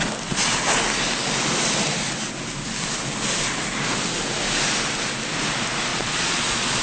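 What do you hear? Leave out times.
A terry-cloth towel rubbing and squeezing wet hair close to the microphone: a soft rustling that swells and fades again and again.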